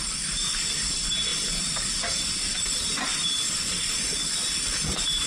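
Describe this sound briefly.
Night insects chirping steadily in several high pitches, with scattered sharp snaps and crackles, about half a dozen of them.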